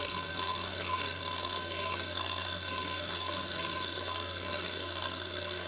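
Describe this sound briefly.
Fujitsu MPB3021AT hard drive seeking continuously under the hdmotion head-movement test: a rapid, repeating chatter of the head actuator over the steady hum of the spinning platters.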